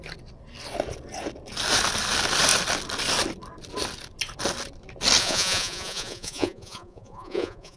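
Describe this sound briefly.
Ice being crunched between the teeth close to the microphone: bursts of crisp crunching one after another, with wet chewing between bites.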